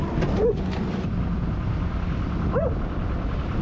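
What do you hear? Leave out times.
A dog barking in short, high yips.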